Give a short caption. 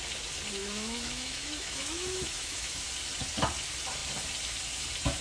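Food sizzling steadily in hot oil in a pan.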